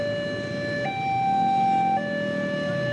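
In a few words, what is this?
crossing alarm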